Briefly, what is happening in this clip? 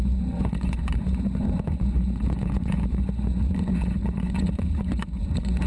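Electric-assist mountain bike riding over a rocky dirt trail: a loud, steady low rumble with constant small rattles and jolts as the bike-mounted camera shakes over the rough ground.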